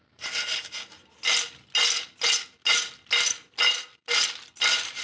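Crispy fried wheat-flour nacho chips rattling against a steel bowl as it is tossed, in rhythmic shakes about two a second.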